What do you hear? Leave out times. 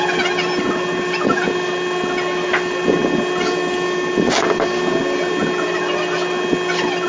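Steady electrical hum under a few sharp clicks and taps of small phone parts being handled and set down on a hard tabletop.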